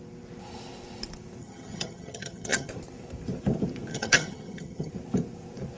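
Scattered clicks and light metallic knocks as bolts are turned in by hand from under a steel workbench plate into a waterjet intensifier end bell; the loudest knock comes about four seconds in.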